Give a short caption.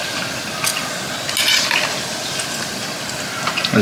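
Forks clicking lightly against bowls and a plastic plate as people eat, a few isolated clicks over a quiet background.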